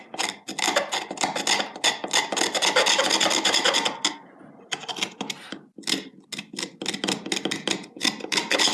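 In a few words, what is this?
knife scraping wood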